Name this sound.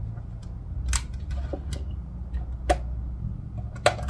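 radio bracket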